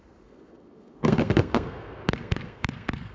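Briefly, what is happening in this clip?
Funke Shock Wave F3 fireworks cake firing its 38 mm shots.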